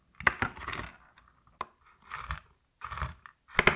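Ceramic chef's knife chopping hazelnuts on a wooden cutting board: about five strokes, each a sharp knock of the blade on the board with a crunch of nuts breaking.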